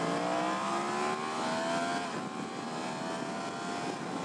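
2019 Yamaha MT-10's crossplane inline-four engine accelerating hard, its pitch climbing, dropping back on an upshift a little past two seconds in and climbing again. A steady rush of wind and road noise runs underneath.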